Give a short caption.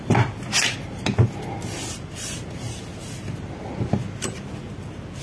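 Strips of green cardstock handled and slid on a craft work board: soft paper rustling and rubbing, with a few sharp clicks and taps.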